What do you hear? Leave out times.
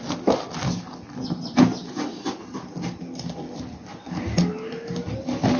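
A small knife sawing through the crisp crust of a wheat-flour harcha flatbread: a run of small, irregular crackles and scrapes as the crumbly bread gives way.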